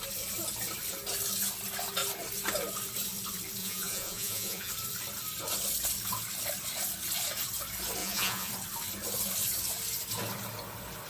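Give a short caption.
Kitchen tap running steadily into a sink while dishes are scrubbed and rinsed under it, with scattered clinks and clatters of the dishes.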